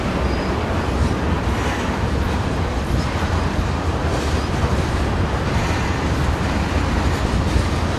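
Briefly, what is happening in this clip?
Freight train of tank cars rolling past: a steady rumble of steel wheels on the rails, with occasional sharp clicks and clacks as the wheel trucks pass.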